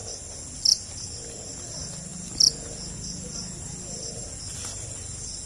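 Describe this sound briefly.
Crickets calling: a steady, high-pitched trill.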